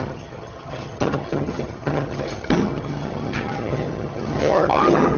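A light six-pound bowling ball rolling down a lane and knocking into pins, with sharp clatters about one and a half and two and a half seconds in. A voice calls out near the end.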